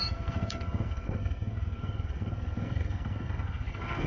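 Wind buffeting the microphone with a faint, steady whine from a foam RC F-35 model jet's electric motor flying high overhead, and a single sharp click under a second in.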